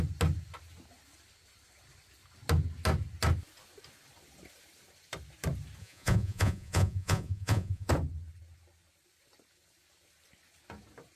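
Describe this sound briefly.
Hammer blows on wood, struck in quick runs of several blows with short pauses between, as when nailing boards together.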